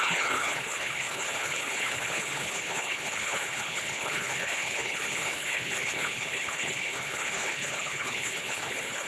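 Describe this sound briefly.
Beef and potato fries sizzling steadily in a pan.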